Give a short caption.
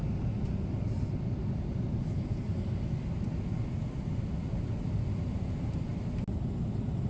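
Steady airliner cabin noise in flight: the low, even rumble of jet engines and airflow.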